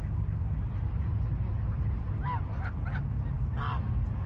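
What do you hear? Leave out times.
Geese honking, short calls a few at a time in scattered clusters, over a steady low rumble.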